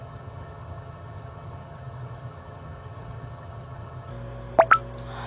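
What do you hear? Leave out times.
Steady electrical mains hum.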